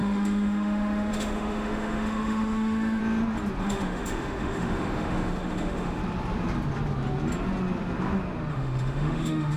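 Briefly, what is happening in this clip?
Renault Clio Sport 182 race car's 2.0-litre four-cylinder engine heard from inside the cabin, running hard at high revs, its pitch falling and climbing again several times through the corners.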